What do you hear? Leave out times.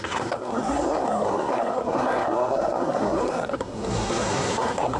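A convoy of fire engines driving past close by, a loud steady rush of engine and tyre noise on the road, with many sharp crackles over it.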